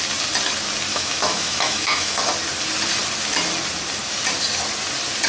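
Chopped onion and capsicum sizzling in butter in a stainless-steel kadhai, a steady hiss, with a spatula scraping and clicking against the pan at irregular moments as they are stirred and sautéed.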